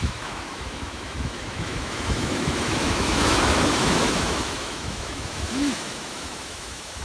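Sea waves breaking and washing up a sandy beach, the surge swelling to its loudest about midway and then ebbing, with wind buffeting the microphone.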